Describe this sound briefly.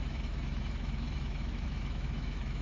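Scania N230UB bus engine running, heard from inside the saloon.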